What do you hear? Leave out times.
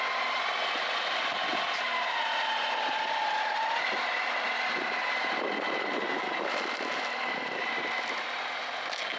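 Kawasaki Versys 1000 LT motorcycle's inline-four engine running as the bike pulls away at low speed and rides off.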